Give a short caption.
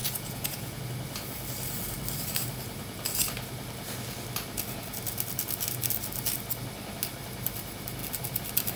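Wooden three-pronged pick scratching and raking along the scalp through coarse hair in quick short strokes.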